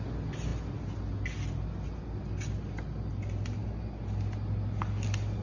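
Steady low machine hum, with a few brief ticks and hisses scattered through it.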